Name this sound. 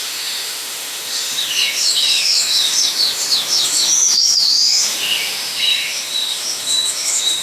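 birds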